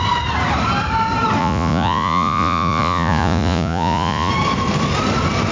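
Roller coaster train running along its track with a steady rumble, over which several high whines rise and fall, each about a second long.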